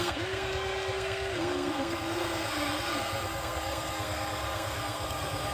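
Small electric motors of a Huina 1593 RC excavator whining steadily as it works its tracks and arm, the pitch dipping briefly a few times about one and a half to two and a half seconds in as the motors are loaded.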